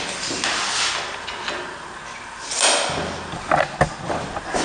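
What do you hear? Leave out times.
Laminate flooring pieces handled and fitted on a wooden workbench: scraping and sliding sounds.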